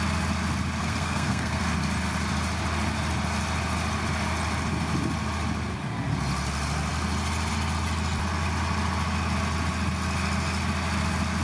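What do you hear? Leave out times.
Heavy diesel engine of earthmoving machinery running steadily with a deep drone.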